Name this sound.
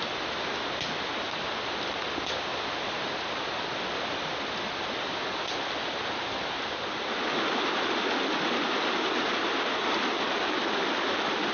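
water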